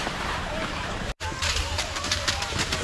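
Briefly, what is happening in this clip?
Steady rush of skis sliding over snow, with wind buffeting the camera microphone as a low rumble.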